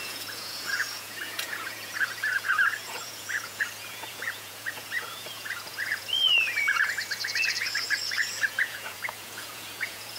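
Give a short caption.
European bee-eaters calling: many short, clipped notes and a few rising, trilled glides scattered throughout, over fainter high-pitched chatter.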